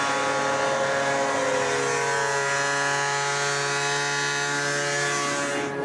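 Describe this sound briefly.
1996 Polaris triple snowmobile's three-cylinder two-stroke engine running hard while spinning donuts. Its pitch swoops down and back up a few times as the revs drop and climb.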